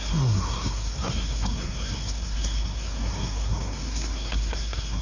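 Outdoor forest ambience: a steady, high-pitched insect drone with scattered light clicks and ticks, and a brief low sound falling in pitch about half a second in.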